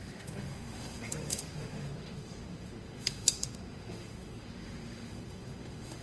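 Steady low background hum of a shop interior, with a few faint light clicks: one about a second in and two close together a little past the middle.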